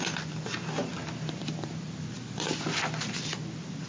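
Pages of a ring-bound paper junk journal being turned and handled: faint paper rustles and light taps, with a busier stretch of rustling about two and a half to three and a half seconds in.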